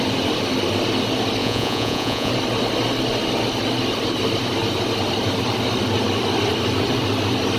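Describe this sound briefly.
Steady drone of a cruise ship's engine-room machinery.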